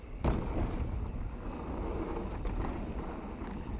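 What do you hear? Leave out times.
Full-suspension mountain bike descending a dirt trail at speed: continuous knobby-tyre rumble on dirt, with chain and frame rattle and wind on the microphone.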